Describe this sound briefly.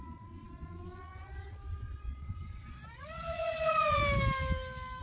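Radio-controlled VIP pylon racer plane making a high-speed pass: a steady high-pitched motor whine.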